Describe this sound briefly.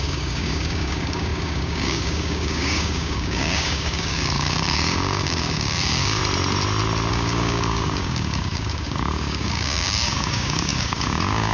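Enduro dirt bike engine running under load, its revs rising and falling again and again as the throttle is worked.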